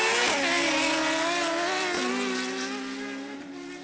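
Two inline-four sportbikes, a Suzuki Hayabusa GSX-1300R and a Honda CBR1000RR, at full throttle on a quarter-mile drag run. The engine note climbs and drops sharply at upshifts about half a second in and again about two seconds in, then fades somewhat as the bikes pull away.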